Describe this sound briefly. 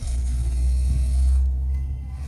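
A 1/18-scale Helion Animus 18 TR electric RC truck driving on concrete.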